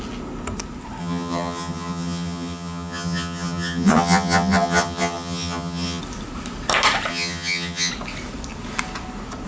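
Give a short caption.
Small clicks and taps of a precision screwdriver and the internal parts of a Xiaomi Mi 9 phone being handled and fitted, over a steady low hum.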